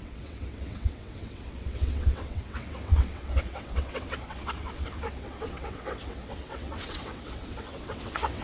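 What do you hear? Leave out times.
Woodland insects: a steady high-pitched buzz.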